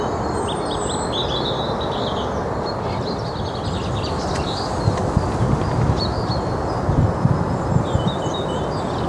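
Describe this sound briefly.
Outdoor birdsong: many short chirps and calls from several small birds over a steady rushing background.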